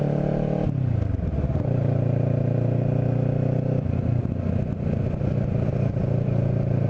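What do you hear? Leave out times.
Kawasaki Ninja 650R parallel-twin engine heard from the rider's seat as the bike pulls away.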